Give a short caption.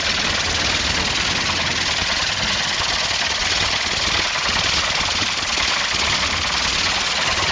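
Rotor-tip rocket engines (TAM hydrogen-peroxide tip jets) of an Intora rocket helicopter running in flight. They make a loud, steady, rushing hiss.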